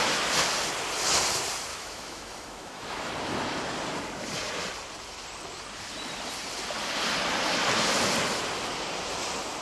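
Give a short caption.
Ocean surf.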